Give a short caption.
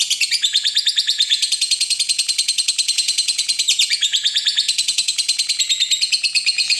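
Lovebird's ngekek.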